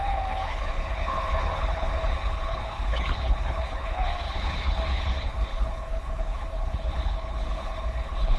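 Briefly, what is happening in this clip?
Wind buffeting the camera's microphone in flight under a tandem paraglider.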